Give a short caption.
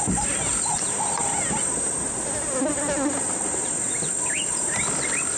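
A steady, high-pitched insect drone, with scattered short bird chirps over it.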